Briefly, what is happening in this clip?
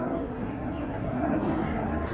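Steady low outdoor rumble with no distinct source.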